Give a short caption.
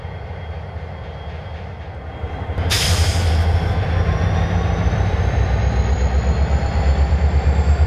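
Diesel-electric freight locomotives running past with a low pulsing engine rumble.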